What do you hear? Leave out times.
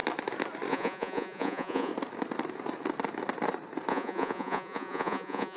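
Fireworks display going off without a break: a dense, continuous crackle of many small sharp bangs from showers of sparks and bursting shells.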